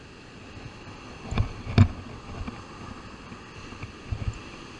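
Surf breaking on a sand beach, with wind on the microphone. Two sharp knocks come about one and a half and two seconds in, and two fainter ones near the end.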